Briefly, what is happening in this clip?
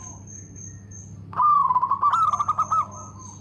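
Zebra dove (perkutut) cooing.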